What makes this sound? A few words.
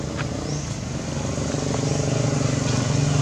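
vehicle engine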